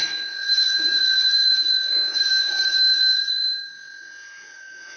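Altar bells rung at the elevation of the chalice: two fresh rings, about half a second and two seconds in, on a bright ringing tone that fades out over the last couple of seconds.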